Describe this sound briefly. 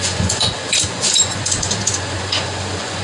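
Metal tools and engine parts being handled, with scattered light metallic clinks and taps, over a steady low hum.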